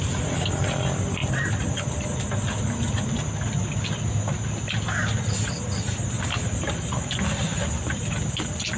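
Night insects chirring in a high, rapid pulsing trill. Now and then there are light clicks and taps from people eating by hand off plates.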